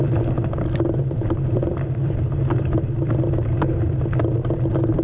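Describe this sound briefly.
Mountain bike ride heard from a camera on the front fork.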